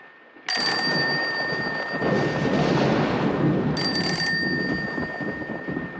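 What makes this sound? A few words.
telephone bell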